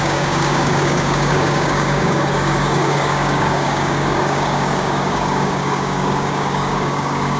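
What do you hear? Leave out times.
JP60 mortar plastering machine running: a loud, steady mechanical hum from its motors and the vibrator-driven screen.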